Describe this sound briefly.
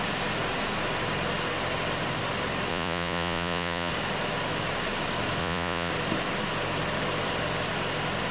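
Toyota RAV4 engine idling steadily under a constant even hiss.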